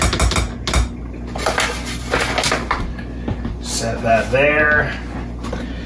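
Hand-worked flour sifter clicking rapidly as flour is sifted into a bowl, with a fast run of clicks in the first second and more scattered clicks up to about three seconds in.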